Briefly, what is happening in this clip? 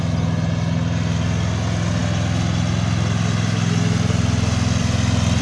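Husqvarna TC 139 T lawn tractor's engine running steadily at mowing speed, with the cutting deck working the grass.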